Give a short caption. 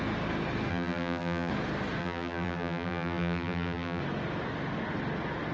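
Petrol engine of tree-work power equipment running steadily at high speed.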